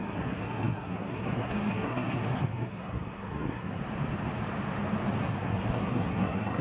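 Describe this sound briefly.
Electric suburban train running on the rails.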